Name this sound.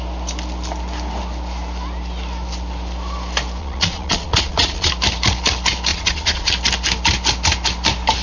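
mixing tool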